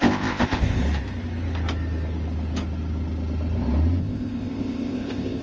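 Kawasaki Mule Pro FXR side-by-side's engine running at low speed while it crawls along a rocky trail, with the engine note rising about four seconds in. A couple of sharp knocks sound over it.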